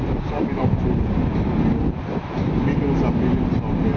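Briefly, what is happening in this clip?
A man talking over a loud, steady low rumble with a constant hum under it, unbroken throughout.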